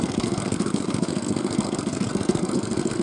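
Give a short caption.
Several old Japanese kerosene stationary engines (hatsudōki) running together in a steady mechanical din.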